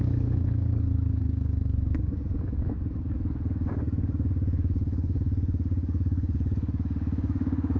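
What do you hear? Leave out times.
Yamaha Raptor 700R ATV's single-cylinder four-stroke engine running under way.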